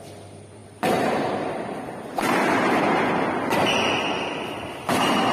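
Badminton rally: a racket strikes the shuttlecock four times, about every one and a half seconds, with the third hit softer. Each sharp crack rings on in the echo of a large, bare concrete hall.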